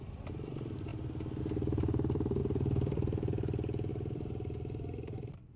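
A motor vehicle's engine running close by, swelling to its loudest one and a half to two and a half seconds in and then easing off, stopping abruptly near the end.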